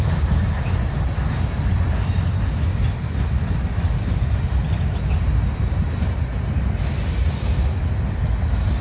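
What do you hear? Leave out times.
A freight train's empty flatcars rolling past at speed, making a steady low rumble of steel wheels on the rails.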